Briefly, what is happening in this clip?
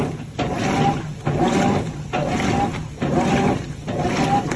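Top-loading washing machine agitating a sudsy wash load.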